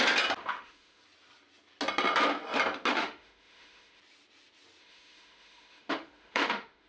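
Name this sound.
dishwashing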